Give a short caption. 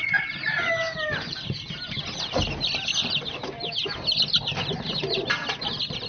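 A brood of young native chicks peeping without a break, many high chirps overlapping.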